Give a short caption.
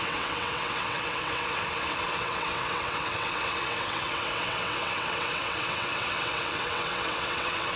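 Cordless drill turning a step drill bit through steel to bore a pilot hole.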